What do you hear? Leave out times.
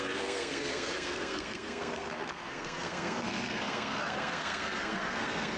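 Vintage 250 cc two-stroke motocross motorcycles racing past, their engines revving up and down again and again through the corners and gear changes.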